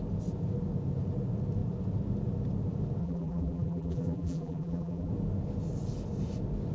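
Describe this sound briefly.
Cabin sound of a Cupra Born electric car driving: a steady low road and tyre rumble with no engine note.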